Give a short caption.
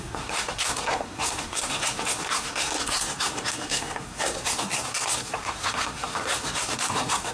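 Craft scissors snipping through thin acetate sheet, cutting round embossed leaf shapes.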